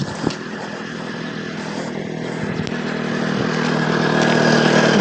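An engine running at a steady pitch, growing steadily louder through the second half, with a single sharp click about two and a half seconds in.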